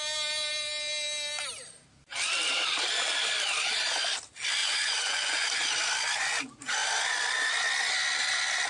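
Small electric gear motors of a toy radio-controlled excavator whirring in on-off runs of about two seconds each. The first run is a steady whine that winds down in pitch and stops under two seconds in. The rest are noisier gear whirring that starts and stops abruptly, as the tracks, the slewing and the arm are driven.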